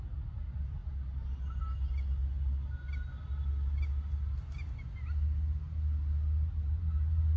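Steady low outdoor rumble, with a few faint short bird chirps between about two and five seconds in.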